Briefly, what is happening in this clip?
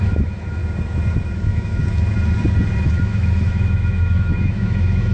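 Locomotive air horn of Union Pacific 5474, a GE AC45CCTE (ES44AC), sounding the grade-crossing signal: two long blasts, a short one and a final long blast, over a steady low rumble of the approaching train.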